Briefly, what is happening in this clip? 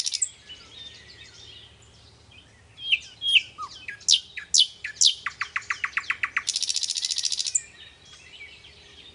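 Bird calls.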